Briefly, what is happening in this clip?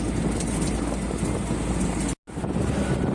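Riding inside a moving auto-rickshaw: its small engine drones steadily under rushing road and wind noise.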